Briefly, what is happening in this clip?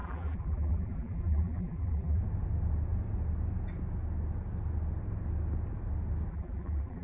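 Steady low rumble of outdoor city background noise, like distant road traffic.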